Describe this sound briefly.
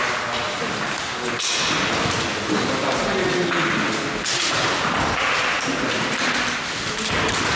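Indistinct chatter of several students' voices, broken by a few irregular thumps of volleyballs hitting the gym floor.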